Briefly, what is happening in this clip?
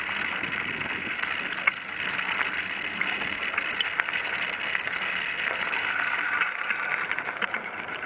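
Bicycle rolling along a gravel forest path: steady tyre noise on gravel, with frequent small rattles and clicks from the bike.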